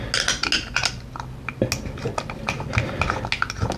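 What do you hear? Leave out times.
Screwdriver turning a small Phillips screw in the steel cover of a padlock's Euro profile cylinder, with the part handled in the hand.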